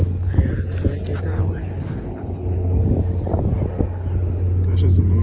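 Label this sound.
low hum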